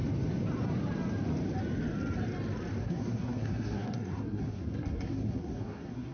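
Vekoma steel roller coaster train rumbling along its track close by, easing off slightly toward the end, with faint riders' voices.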